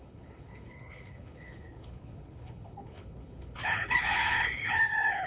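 A rooster crowing once, a loud call nearly two seconds long starting about three and a half seconds in and ending in a falling tail.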